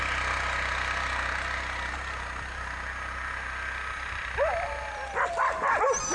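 A motor vehicle's engine running steadily and fading away as it drives off. About four and a half seconds in, sled dogs start yipping and whining.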